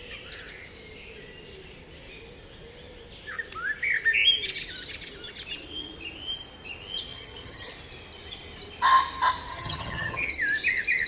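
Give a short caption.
Small songbirds singing.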